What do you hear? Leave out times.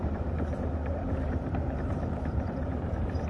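Heavy construction machine's diesel engine running steadily under work.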